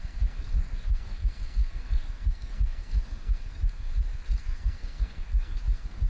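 Wind buffeting the microphone of a handlebar-mounted GoPro on a moving bicycle: irregular low thumps several times a second over a faint hiss of air and tyres.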